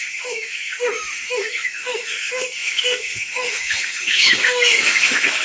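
A flock of broiler chicks peeping as a steady, dense chorus. A lower, short falling call repeats about twice a second through it.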